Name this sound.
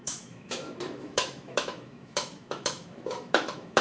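wok spatula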